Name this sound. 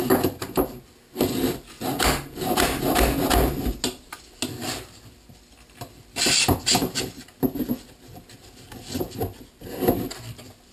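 mallet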